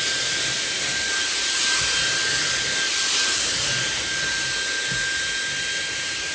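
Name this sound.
vacuum cleaner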